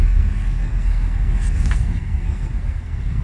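Wind buffeting the microphone over the low sound of a tram-train slowly approaching in the distance, with a brief click about halfway through.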